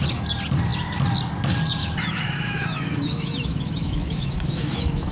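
Small birds chirping repeatedly, many short calls one after another, over a low steady background that drops away near the end.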